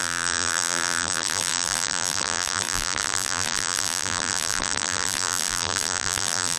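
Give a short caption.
Ground fountain fireworks spraying sparks with a steady hiss and crackle.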